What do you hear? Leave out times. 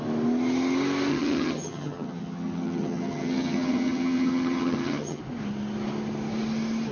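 Turbocharged Nissan RB25DET Neo straight-six heard from inside the cabin, pulling hard under boost.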